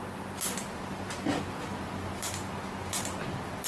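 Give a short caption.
Bonsai scissors snipping side shoots off juniper cuttings.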